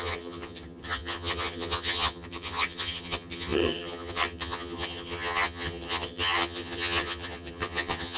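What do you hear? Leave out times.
Wrapper of a baseball trading-card pack being torn open and crinkled in the hands, a dense run of irregular sharp crackles.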